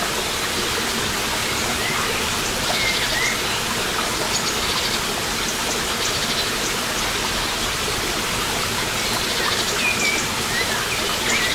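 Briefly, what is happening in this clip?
Small forest brook running over rocks: a steady babble and trickle of water. Faint short bird chirps come through now and then over the water.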